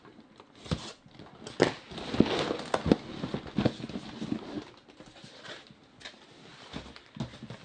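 Cardboard box and packaging being opened and handled by hand, with scattered knocks and stretches of crinkling plastic bags of LEGO pieces.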